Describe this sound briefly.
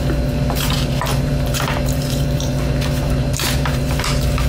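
A person chewing a mouthful of fish and rice eaten by hand, with scattered small wet clicks, over a low steady hum.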